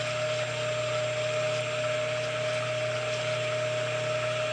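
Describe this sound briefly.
Stick blender running steadily with a constant whine, its blade churning raw soap batter of lye and oils to bring it to trace.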